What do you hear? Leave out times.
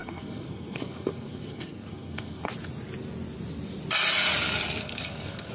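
Steady high-pitched drone of insects, with scattered small knocks and clicks from a bucket, a pot and a plastic container being handled.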